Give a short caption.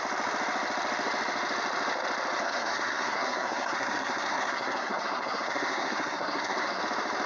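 Several quad bikes' small engines running in a line along a dirt track, a steady rattly engine noise that grows gradually louder.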